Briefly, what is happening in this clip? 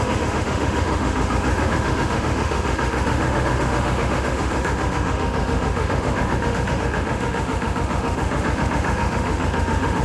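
A few light clicks.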